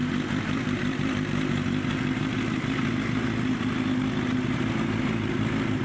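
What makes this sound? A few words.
motorcycle engine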